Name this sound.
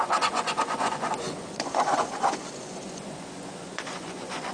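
scratch-off ticket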